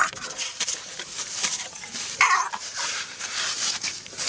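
Baby elephant giving two short high squeaks, a brief one just after the start and a louder one about halfway through, over close rustling and scraping as it brushes against the camera.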